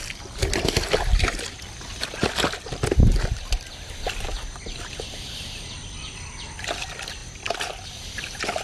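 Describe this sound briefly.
Water sloshing and splashing in a plastic tub as a freshly caught sebarau (hampala barb) is put into it, with irregular knocks of the tub and fish being handled.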